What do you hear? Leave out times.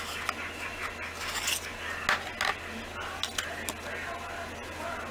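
Small hard objects being handled on a work surface.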